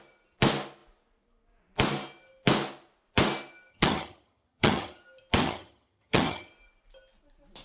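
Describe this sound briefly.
Pistol shots from a Grand Power X-Caliber fired during a USPSA stage.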